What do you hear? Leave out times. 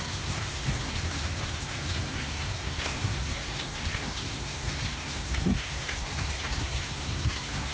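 Steady heavy rain falling as a hailstorm lets up, with scattered sharp ticks of hailstones striking.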